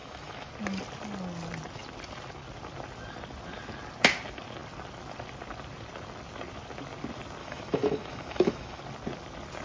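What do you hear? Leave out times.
Egg, tomato and chilli sauce simmering in a nonstick pan: a steady bubbling hiss with scattered small pops.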